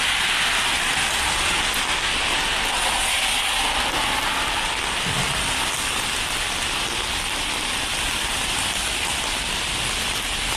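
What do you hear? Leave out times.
Steady rain falling on a wet street.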